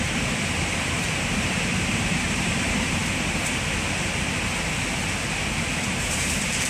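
Steady running noise inside a moving passenger train carriage: a low rumble of wheels on the track under a constant hiss, with a few short ticks near the end.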